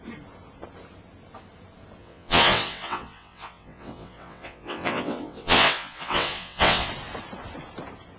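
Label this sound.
carbine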